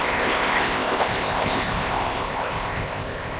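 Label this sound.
waves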